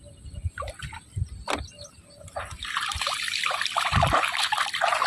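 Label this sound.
wading water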